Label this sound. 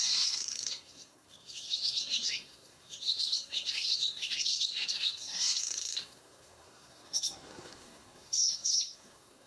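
swallow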